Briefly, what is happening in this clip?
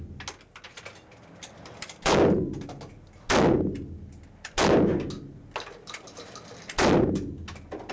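Gunfire in an enclosed indoor firing range.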